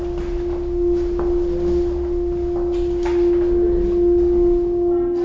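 A steady, pure humming tone held at one pitch, with a fainter overtone an octave above: a sustained drone in the film's score.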